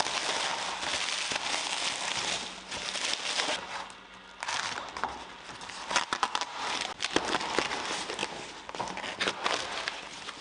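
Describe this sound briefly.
Plastic stretch wrap and cardboard packaging being cut and torn open, a dense crackling rustle.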